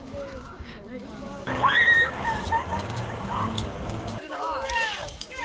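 People's voices calling out and talking, indistinct, with a louder exclamation about one and a half seconds in and more voices near the end.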